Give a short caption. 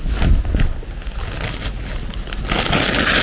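Rustling and crinkling as a canvas tote bag and the things being packed into it are handled, in irregular bouts.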